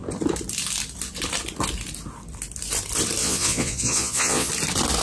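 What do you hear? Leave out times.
A cardboard product box being cut open with scissors and its packaging torn and crinkled.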